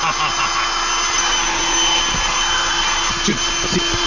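Electric air-mattress pump running steadily with a constant hum, inflating an air mattress, powered from the car through a plug-in power inverter.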